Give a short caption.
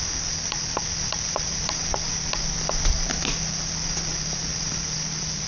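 Night insects chirring in a steady high shimmer, with a faint low hum beneath and a scattering of sharp clicks.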